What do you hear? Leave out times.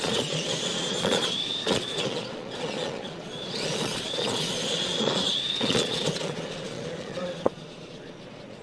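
Two radio-controlled monster trucks racing over a dirt track, their electric motors and gearboxes whining at a high steady pitch in two long runs, with scattered knocks from the tyres and suspension.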